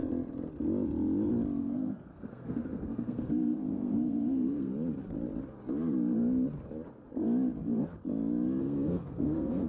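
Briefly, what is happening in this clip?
KTM EXC 300 TPI single-cylinder two-stroke enduro engine under race load, its revs rising and falling constantly as the throttle is worked.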